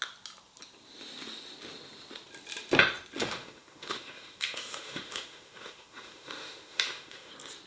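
A man chewing a mouthful of chips and curry, with soft mouth noises and a few sharper clicks, the loudest about two and a half seconds in.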